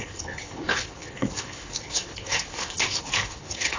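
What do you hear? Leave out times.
Puppies lapping and smacking at soft food on a plate, a faint run of small wet clicks.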